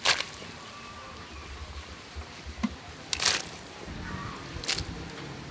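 Pot of fish soup simmering over a charcoal fire, with a low bubbling rumble that grows louder about halfway through. Three sharp clicks stand out.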